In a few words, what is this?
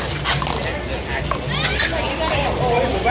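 handball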